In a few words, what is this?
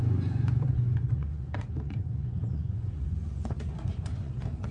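vehicle engine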